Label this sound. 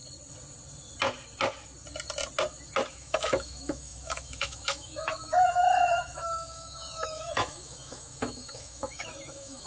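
rural ambience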